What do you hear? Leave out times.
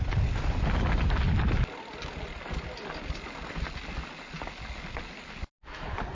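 Mountain bikes riding over a gravel trail.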